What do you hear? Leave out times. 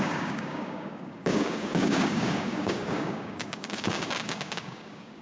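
Aerial fireworks shells bursting in quick succession.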